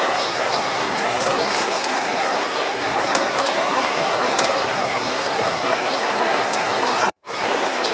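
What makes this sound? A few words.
river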